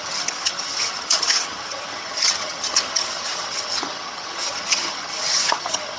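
Glossy magazine paper being handled: irregular rustling and crackling with a scattering of sharp clicks and taps.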